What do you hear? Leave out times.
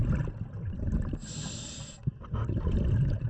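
Underwater recording.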